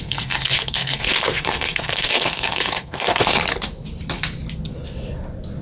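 Baseball card pack wrapper being torn open and crinkled: a dense run of crackles that dies away about four seconds in.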